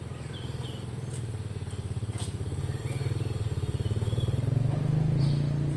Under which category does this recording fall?
Soundscapes > Urban